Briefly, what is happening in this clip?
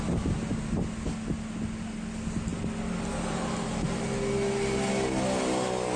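A few light knocks and clicks of vegetables and a bowl being set into a steel pot.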